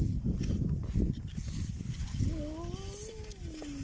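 Skis sliding and feet crunching on snow, louder in the first half. In the second half a single drawn-out voice sound, like a whine or hum, rises and then slowly falls over about a second and a half.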